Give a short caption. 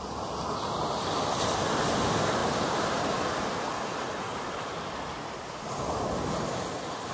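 Sea waves breaking and washing up a sandy, pebble-strewn beach, the surf rising and falling in two or three long surges.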